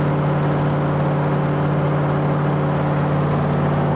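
Car engine and road noise heard from inside the cabin while cruising at a steady speed: an even, unchanging low drone.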